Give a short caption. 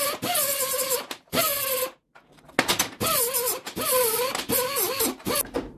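Hand-tool work in a workshop.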